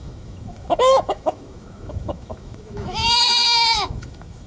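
Chickens: a short rising call about half a second in, then a rooster crowing once, a single long held call of about a second, the loudest sound here.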